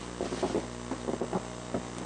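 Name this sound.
hum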